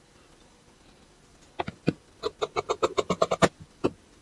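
Tailor's scissors snipping through cotton fabric: a quick run of short, sharp snips starting about two seconds in and getting faster, then a pause and more snips near the end.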